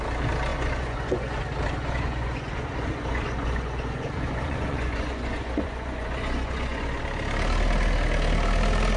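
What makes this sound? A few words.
tractor engine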